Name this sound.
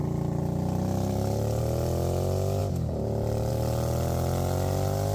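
motorcycle engine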